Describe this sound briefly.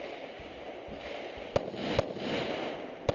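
A string of semi-automatic rifle shots fired fast in groups: pairs and runs of sharp cracks with short pauses between.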